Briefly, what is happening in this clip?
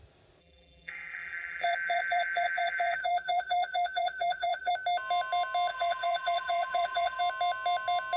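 Midland NOAA weather radio sounding a severe thunderstorm watch alert. First come two harsh, buzzy SAME header data bursts.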